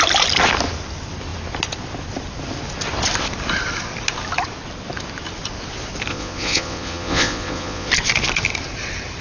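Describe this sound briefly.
Water splashing and sloshing as a hooked fish is played and landed on ultralight spinning tackle.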